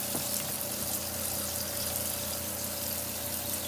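Washing machine draining during a rinse cycle: a steady pump hum while rinse water pours from its drain hose into a utility sink.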